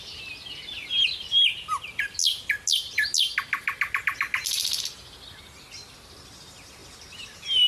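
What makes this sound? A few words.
bird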